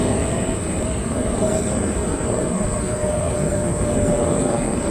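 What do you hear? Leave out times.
Steady outdoor background rumble like distant traffic, with a constant high-pitched whine over it and a faint hum that slowly sinks in pitch. No bird calls stand out.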